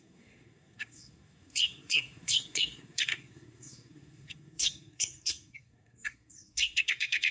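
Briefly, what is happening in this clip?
Caged kecial kombo songbird singing.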